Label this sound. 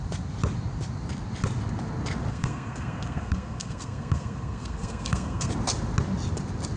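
football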